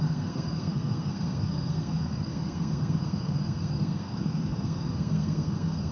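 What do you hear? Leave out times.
Forced-air forge burner and blower running with a steady rushing flame noise, first with a low rumble while the fire burns poorly.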